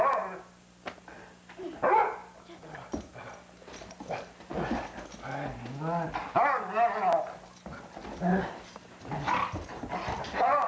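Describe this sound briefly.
Two dogs, one of them a Doberman, play fighting, with repeated short barks and growling vocalisations coming in bursts throughout.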